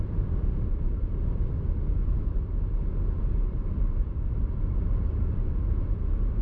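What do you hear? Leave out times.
Cabin noise of a Hyundai ix35 Fuel Cell driving at about 150–160 km/h, near its top speed: a steady low rumble and hiss of wind and tyres, with no combustion engine note from the electric drive.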